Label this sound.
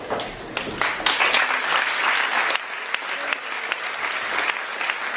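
audience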